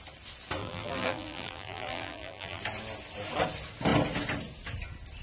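Grass and dry plant litter rustling and scraping as a long stick is pushed and dragged through it, in a run of irregular crackles and swishes.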